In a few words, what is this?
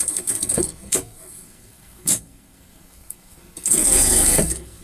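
sewing machine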